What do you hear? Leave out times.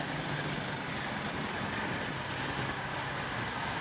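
Machinery running steadily on a building construction site, a continuous loud mechanical drone.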